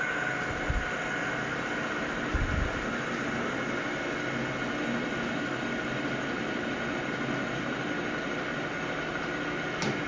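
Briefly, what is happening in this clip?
Emco V13 metal lathe running, its spindle turning an O1 tool steel bar while a carbide insert takes a turning pass.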